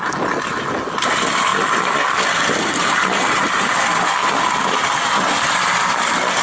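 A quad ATV's engine running hard as the machine churns through deep mud and water, its spinning wheels throwing up spray. The sound swells about one and a half seconds in and then holds at full effort.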